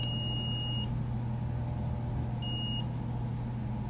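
Multimeter continuity beeper sounding a steady high tone while its probe touches the PP3V0_TRISTAR line. It cuts off about a second in and beeps again briefly near three seconds: the line is still shorted. A steady low hum runs underneath.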